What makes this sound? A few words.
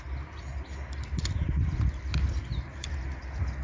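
knife on wood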